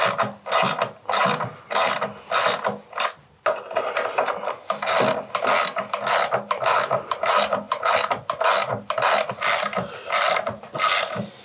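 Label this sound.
ratchet wrench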